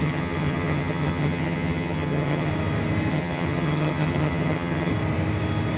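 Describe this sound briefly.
Farm tractor's diesel engine running steadily under load as it pulls a plow through the field, heard from inside the cab.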